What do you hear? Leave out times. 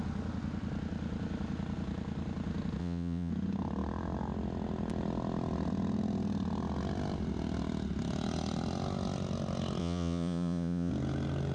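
Polaris Sportsman 1000 ATV engine chugging along at low speed.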